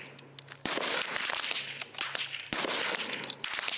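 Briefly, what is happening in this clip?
Rifle fire from a firing line of several shooters.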